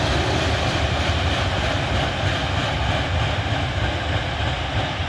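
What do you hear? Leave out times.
Freight train of covered hopper wagons rolling on the rails, a continuous rumble of wheels on track that fades steadily as the train moves away.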